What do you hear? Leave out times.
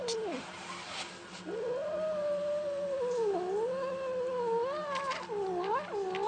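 Domestic cat's low, wavering yowling while it eats and is stroked.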